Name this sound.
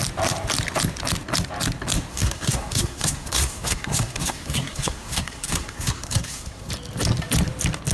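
fish descaling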